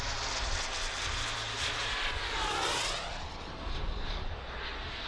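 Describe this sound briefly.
Xicoy 132 model turbine engine of a scale F-35A RC jet on a fly-by. The whine and rush build as it closes in.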